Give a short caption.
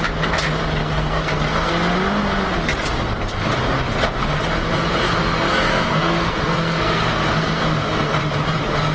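Ford Cortina race car's engine heard from inside the car while being driven hard, its revs rising and falling continuously.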